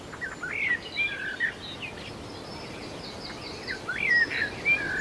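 Songbird singing faintly: two short phrases of quick chirps and warbled notes, the first about half a second in and the second about four seconds in.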